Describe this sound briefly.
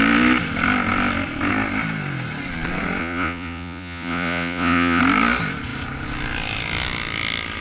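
Motocross bike's engine heard close up from on the bike, revving hard and easing off again and again as the rider works the throttle, its pitch repeatedly climbing and dropping.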